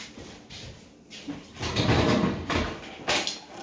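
Household items being handled: a few light knocks, then a longer scraping, sliding sound about one and a half seconds in, the loudest part.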